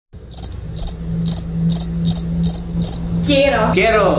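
Regular cricket-like chirping, a little over two short high chirps a second, over a steady low hum. A voice comes in near the end.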